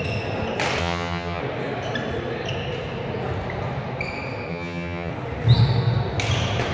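Badminton doubles rally on an indoor court: shoes squeaking on the floor, sharp racket hits on the shuttlecock, and a heavy thump about five and a half seconds in, all ringing in a large hall.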